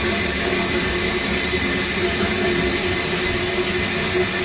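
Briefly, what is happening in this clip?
Toilet flushing.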